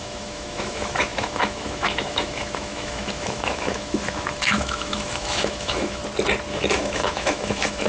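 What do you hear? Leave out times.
Close-miked biting and chewing of a pan-fried Korean pancake (pajeon): irregular crisp crunches and wet chewing, with a few louder crunches and some quieter stretches.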